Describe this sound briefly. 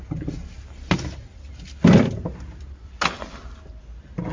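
Wooden pole knocking and scraping against a log beam on a concrete pillar: a string of irregular thuds and knocks.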